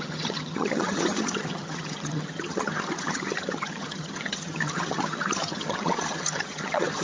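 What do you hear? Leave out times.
Kayak paddling: irregular small splashes and drips as the paddle blades dip and lift from the water.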